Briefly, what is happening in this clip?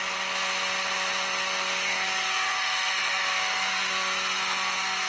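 Amseco BZ54VT electromechanical motor horn sounding continuously on fire alarm: one steady, raspy, pretty loud buzzing horn tone. The panel is in continuous alarm after a manual pull station was pulled.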